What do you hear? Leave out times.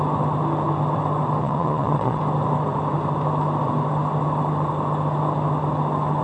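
Aquarium equipment running: a steady low hum under an even hiss.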